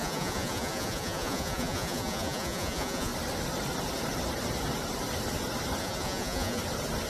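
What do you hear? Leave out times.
Waterfall pouring down a rock gorge.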